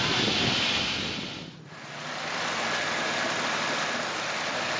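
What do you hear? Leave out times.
Water tumbling down a small stepped rock waterfall.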